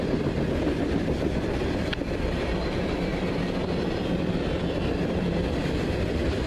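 Freight train cars rolling past: a steady rumble and clatter of steel wheels on the rails, with one brief sharp sound about two seconds in.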